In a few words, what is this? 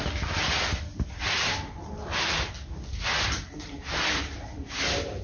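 broom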